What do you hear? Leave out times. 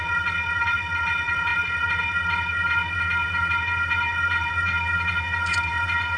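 Union Pacific intermodal train led by an SD70M diesel locomotive approaching a grade crossing: a steady chord of high tones held without a break over the locomotive's low engine rumble.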